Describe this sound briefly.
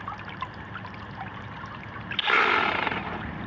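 Water sloshing and pouring off a Flex FX2271 24-volt brushless cordless reciprocating saw as it is lifted out of a tub of water.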